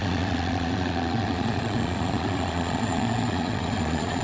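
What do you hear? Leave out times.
MAZ timber truck's diesel engine running at low revs as the loaded truck moves slowly, a steady low hum with a faint high whine that slowly rises and falls.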